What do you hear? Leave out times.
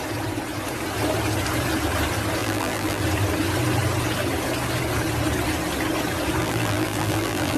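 Steady rush of flowing stream water, with a low rumble underneath that swells and fades.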